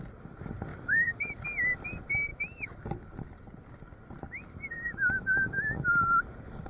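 A person whistling a short tune in two phrases of quick, clear notes, the second phrase stepping down in pitch. A few light clicks from handling fall between the phrases.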